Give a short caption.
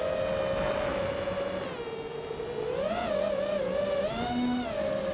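FPV racing quadcopter's brushless motors (MCB Primo 2207, 2450 kV) spinning 6x4.5 tri-blade props, whining in a pitch that rises and falls with the throttle.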